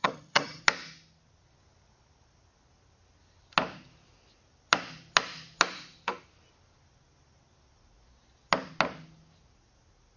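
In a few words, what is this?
chisel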